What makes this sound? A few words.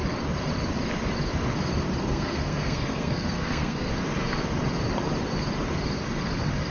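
cricket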